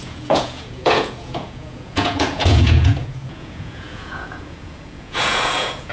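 Wooden wardrobe doors being handled: several sharp knocks and clicks, then a loud low thump about two and a half seconds in as a door shuts. A short rushing noise comes near the end.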